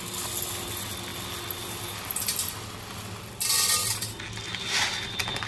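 Dry biryani rice poured from a packet into a small container, the grains hissing and pattering in a few separate pours, with a sharp knock near the end.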